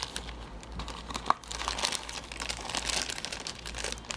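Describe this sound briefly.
Clear plastic bag around a plastic model kit's runners crinkling and rustling as it is handled and lifted out of its box, with many small irregular clicks.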